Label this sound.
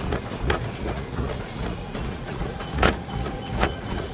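exercise machine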